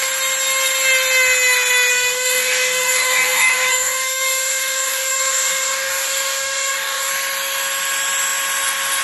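Corded Ryobi 1.2 amp rotary tool running at high speed with a steady whine, its small carving bit grinding into the wood of a hiking stick.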